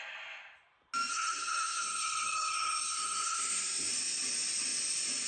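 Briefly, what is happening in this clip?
Model steam locomotive's sound.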